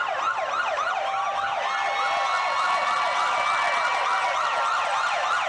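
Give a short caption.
Siren sounding throughout in a fast, rapidly repeating yelp.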